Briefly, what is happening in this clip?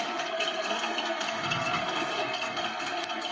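Simulated tank engine idling, played by the Clark TK24S sound board through the small speaker of a Torro 1:16 RC Tiger I tank. It runs steadily.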